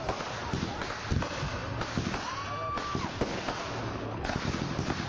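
Aerial fireworks going off: a rapid run of bangs and crackling star bursts, one after another.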